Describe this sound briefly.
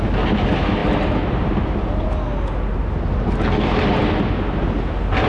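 Skyscraper New Year fireworks display going off without pause.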